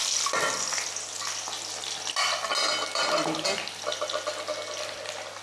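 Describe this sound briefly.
Green chillies and onion frying in plenty of hot oil in a kadai for a tadka: a loud, steady sizzle with crackling.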